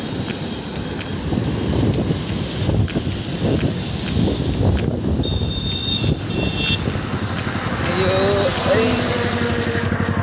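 Wind buffeting the microphone while riding along a highway, with traffic noise and a brief high-pitched tone around the middle. Near the end a voice and a motorcycle engine idling close by.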